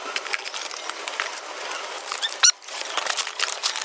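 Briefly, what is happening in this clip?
Knife cutting the packing tape on a cardboard box, a continuous run of scratchy scraping and small clicks.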